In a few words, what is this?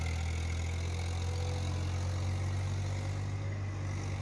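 tractor engine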